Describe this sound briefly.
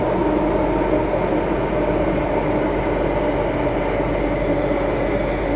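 Singapore MRT Circle Line train running between stations, heard from inside the passenger car.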